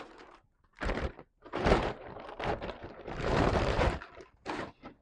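Clear plastic packaging bag crinkling and rustling in irregular bursts as a wrapped hockey goalie blocker is handled and lifted out of its box.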